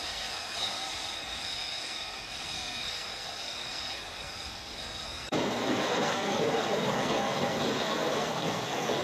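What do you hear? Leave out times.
Jet aircraft engine running on a carrier flight deck, a steady high whine over a hiss of noise.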